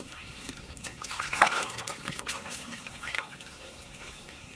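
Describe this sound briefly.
Ladle stirring spiced water in a large aluminium pot: the liquid sloshes and trickles.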